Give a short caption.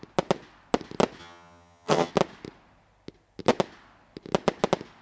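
Wolff Extrema multi-shot consumer firework firing.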